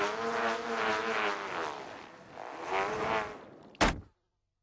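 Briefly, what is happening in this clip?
Bullroarer whirring as it is swung overhead, its pitch rising and falling in three long swells.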